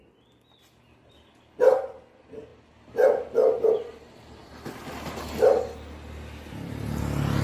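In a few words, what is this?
motorbike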